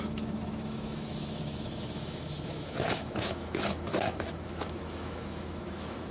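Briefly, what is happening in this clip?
Plastic screw-top lid being twisted off a jar of red pepper powder.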